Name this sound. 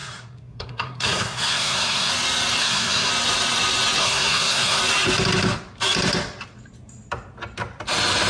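electric screwdriver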